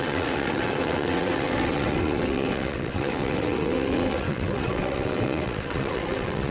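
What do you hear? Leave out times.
Triumph Explorer 1200's three-cylinder engine running on the road under a steady rush of wind noise.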